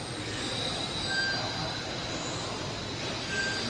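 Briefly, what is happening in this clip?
Electric radio-controlled Tamiya F1 model cars racing, their motors whining high and rising and falling in pitch as the drivers work the throttle.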